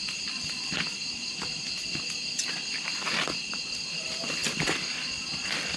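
Steady night chorus of crickets and other insects, a constant high-pitched trilling, with a few sharp clicks and knocks, the loudest about half a second in and again near the middle, from things being handled on a camp table.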